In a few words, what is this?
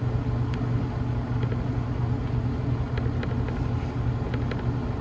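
washing machine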